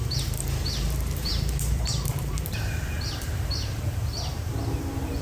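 A bird repeating a short, sharp, falling chirp about twice a second, over a steady low rumble.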